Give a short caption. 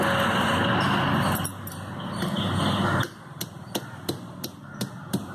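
A pestle pounding in a stone mortar.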